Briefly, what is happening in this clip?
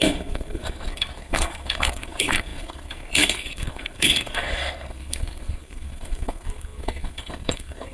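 Metal fork clinking and scraping against a ceramic plate while twirling chow mein, in many irregular sharp clicks, with chewing and mouth sounds between them.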